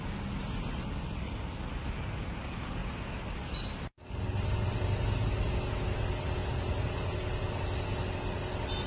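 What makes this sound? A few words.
traffic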